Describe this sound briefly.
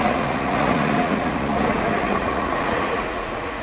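Tokyu Ikegami Line electric commuter train passing over a level crossing.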